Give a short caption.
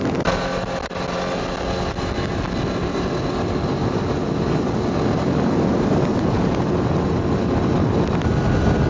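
Motor vehicle driving on a gravel road.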